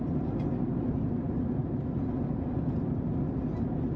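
Steady in-flight cabin noise of a Boeing 767-300ER: a deep, even rush of engine and airflow noise, with a few faint light clicks over it.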